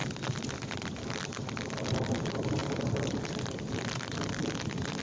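Rain falling on a wet concrete lane: a steady hiss studded with many small drop ticks, over a low rumble.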